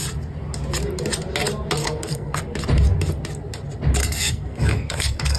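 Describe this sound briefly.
A knife scraping and tapping at a plastic pouch of curd, working the curd out into a glass bowl: an irregular string of scrapes, rustles and light clicks. A low steady hum runs underneath.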